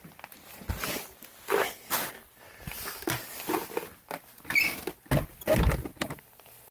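Footsteps and the handling of a wooden board door: a scattering of scrapes and knocks, with the loudest thuds about four and a half to five and a half seconds in.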